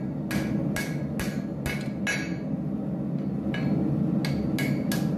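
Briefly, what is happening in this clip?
Hand hammer striking red-hot angle iron on an anvil in several runs of quick blows with pauses between them, each blow ringing bright and metallic. A steady low rushing noise runs underneath.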